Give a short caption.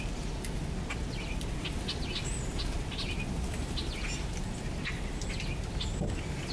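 Backyard birds at a feeding spot giving short, scattered chirps and clicks.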